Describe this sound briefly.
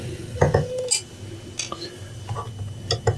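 A handful of faint, separate clicks and ticks of a screwdriver working the screws on a laptop's plastic bottom cover.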